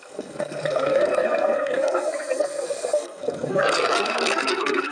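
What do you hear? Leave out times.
Scuba diver breathing through a regulator underwater.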